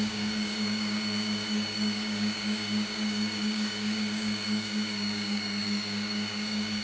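Tricopter's three RCMC 2212 brushless motors spinning 10x5 propellers in flight, a steady pitched drone that wavers slightly, with a thin high whine above it.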